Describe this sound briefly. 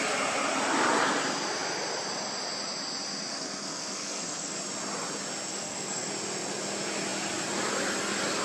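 Outdoor ambience of a steady high-pitched insect drone, with motor engines swelling up and fading away several times.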